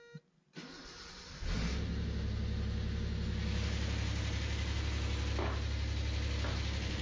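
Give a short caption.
Two short beeps.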